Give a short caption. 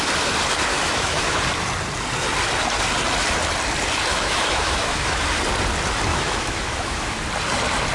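Steady rushing of wind and choppy river water, swelling now and then, over a low rumble of wind on the microphone.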